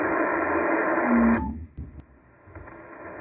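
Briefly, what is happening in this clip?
HF transceiver's receive audio on the 80-metre band.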